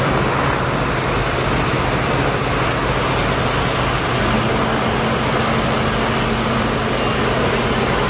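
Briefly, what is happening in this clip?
Large truck engines idling.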